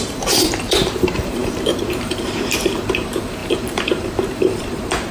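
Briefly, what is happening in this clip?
Close-miked mukbang eating sounds.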